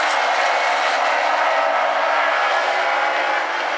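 Baby Grand stock cars racing past at speed, their engines running hard in a steady, dense drone.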